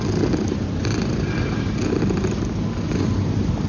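Domestic cat purring steadily, the purr swelling and easing about once a second with its breathing.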